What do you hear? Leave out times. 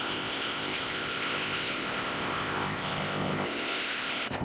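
Roadside traffic noise.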